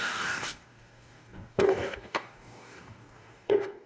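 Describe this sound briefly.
Grout float and margin trowel scraping grout across travertine backsplash tiles in repeated short strokes, pressing grout into the joints.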